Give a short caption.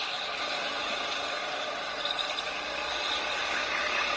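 Racing go-kart driven at speed, heard from a camera mounted on the kart: a steady mechanical whine and rattle from the drivetrain, with a few small clicks.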